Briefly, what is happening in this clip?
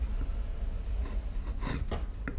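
A blade slicing wood from the edge of a carved woodblock: a dozen or so short cutting strokes at uneven intervals, over a steady low hum.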